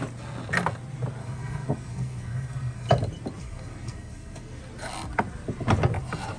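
Hand tools working loose a car's drive-axle flange bolts: scattered metallic clicks and knocks of wrench and ratchet on metal, the sharpest about two and a half seconds in, over a steady low hum.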